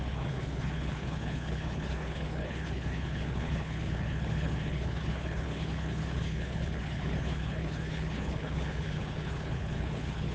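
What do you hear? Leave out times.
Light aircraft's piston engine and propeller droning steadily, heard inside the cockpit, with a wide rushing noise over the engine's low, even hum.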